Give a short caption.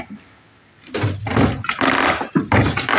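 Construction work noise of a steel rebar cage and a shovel in sandy soil.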